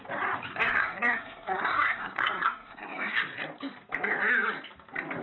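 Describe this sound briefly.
A puppy growling and whining in repeated short bursts while it pushes its head and paws into the gap under a door, with a few sharp clicks among them.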